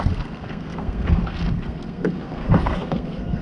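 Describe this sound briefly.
Kayak paddling on open water: a double-bladed paddle dipping and splashing in short repeated strokes, with water lapping at the plastic hull.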